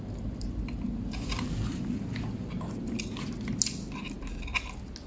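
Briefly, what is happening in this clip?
Hands handling an electric scooter's wiring harness and plastic plug connectors, tucking them into the wiring compartment: scattered small plastic clicks and crackling rustles over a steady low background hum.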